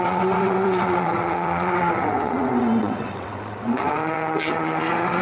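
Pallas's cat giving long, drawn-out threat yowls. One call lasts about three seconds and drops in pitch at the end, and a second begins about three and a half seconds in.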